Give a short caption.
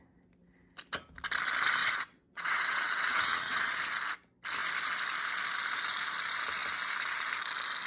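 Aerosol cans of shaving cream spraying foam into a jar.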